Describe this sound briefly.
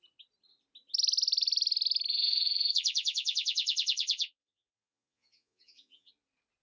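Goldfinch × canary hybrid (mule) singing.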